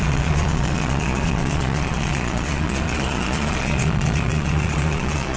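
Steady low hum over background noise, with no speech.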